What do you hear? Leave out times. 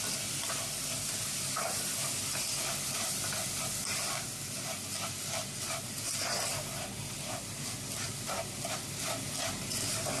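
Butter-roasted vermicelli (semiya) being stirred and mixed with sweetened condensed milk in a pan: irregular scraping strokes over a sizzle.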